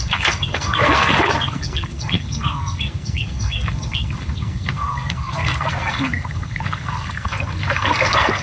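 Bare feet wading and sloshing through shallow muddy water in soft splashes, with a high chirp repeating about three times a second through the first half.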